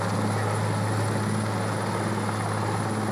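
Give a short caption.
Large helicopter landing, its rotor and turbine engines running loud and steady, with a deep continuous hum under the noise and a thin high whine above it.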